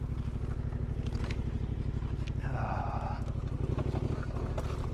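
Yamaha Ténéré 700 parallel-twin engine running steadily at low revs while the bike crawls along a rough track. About three seconds in there is a brief scrape of brush against the bike, with a few light clicks here and there.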